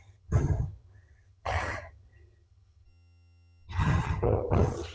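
A woman's heavy breathing between exercises: short, sharp exhales and gasps, then about two seconds of quiet, then a louder run of breaths near the end.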